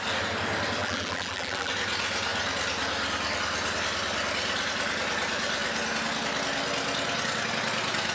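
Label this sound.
motorcycle engine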